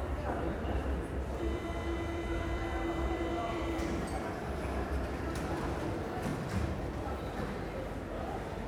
plaform underground, Alexanderpl., Berlin, Germany - U-Bahn U8 platform 10pm
Deutschland, 11 February 2017, ~22:00